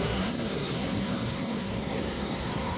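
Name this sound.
jet engine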